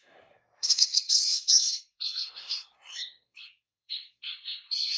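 Sunbird singing: high-pitched, rapid twittering, with a dense burst about a second in, then a string of short chirps and another burst near the end.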